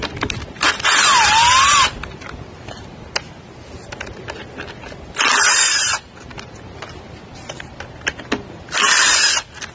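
Electric impact wrench in three short bursts, backing out the Allen-head bolts of a locking hub on a Dana 44 front axle. The first burst, about a second long, has a motor pitch that dips and climbs back; the later two, about halfway through and near the end, are shorter.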